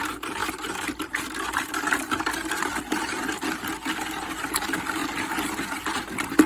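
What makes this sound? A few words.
stirred water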